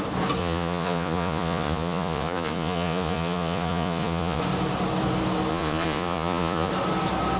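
Steady mechanical hum with a hiss over it, and one sharp knock about two and a half seconds in.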